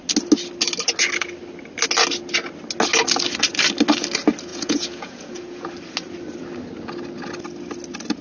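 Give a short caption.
Paper rustling and crinkling as book pages and kraft paper are handled, with light taps and rubs on a tabletop.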